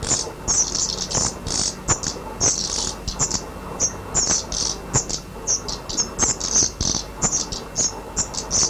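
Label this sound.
nestlings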